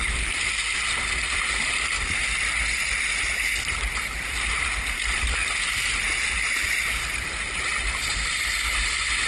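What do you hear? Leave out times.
Eddyline Raven sea kayak paddled through choppy, wind-driven waves.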